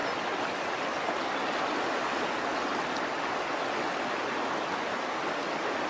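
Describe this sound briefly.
Fast river current rushing steadily.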